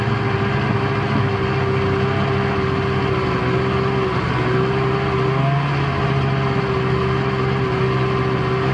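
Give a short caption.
Snowmobile engine running at a steady riding speed, heard from on the machine.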